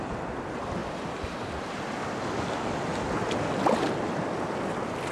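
Sea waves washing in the shallows, with wind on the microphone. A light splash about three and a half seconds in, from a swimmer moving through the water.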